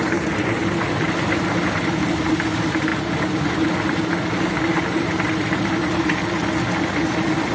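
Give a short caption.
Small chicken feet peeling machine running, churning a load of chicken feet in its stainless steel drum: a steady motor hum under a dense, continuous clatter.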